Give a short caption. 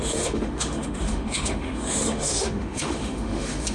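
Close-up eating sounds: fingers mixing rice and crisp fried strands on a metal plate, with chewing and mouth sounds. Small crackles and clicks come throughout, thicker in a few short patches.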